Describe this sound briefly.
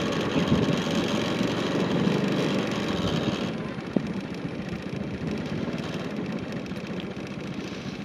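Roadside traffic noise.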